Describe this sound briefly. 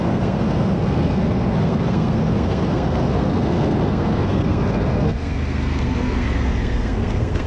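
Honda Africa Twin CRF1000L parallel-twin engine running on the move, under a steady rush of wind and road noise.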